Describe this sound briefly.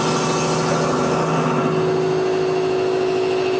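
Unisign Uniport CNC machining centre running while its spindle tool feeds into a railway bogie frame.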